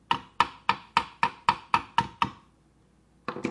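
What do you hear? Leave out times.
A hand tool striking the steel power-seat track of a Ford Explorer.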